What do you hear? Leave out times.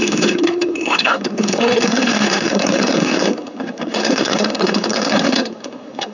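Fresh ginger root being grated on a metal box grater standing in a stainless steel saucepan: bursts of quick rasping strokes with pauses between them, and a few sharp clicks of metal on metal.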